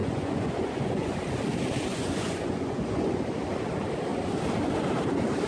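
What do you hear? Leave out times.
Heavy surf breaking and washing over shore rocks in repeated surges, with strong wind buffeting the microphone.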